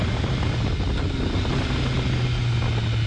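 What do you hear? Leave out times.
BMW S1000RR's inline-four engine running at part throttle under heavy wind rush.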